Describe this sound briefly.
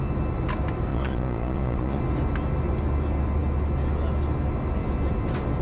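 Steady cabin noise of an Airbus A321 in motion: a strong low engine hum with rushing air noise and a few faint thin tones, broken by a few faint clicks.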